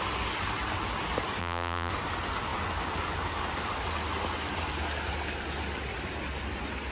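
Steady rush and splash of water from a small fountain playing into a pond.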